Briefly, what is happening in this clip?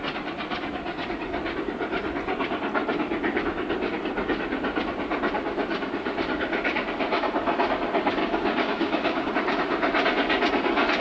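Steam locomotive 5917, a NSWGR 59 class 2-8-2, working a train toward the listener.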